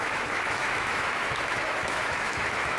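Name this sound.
applause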